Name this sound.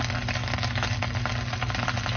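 frying food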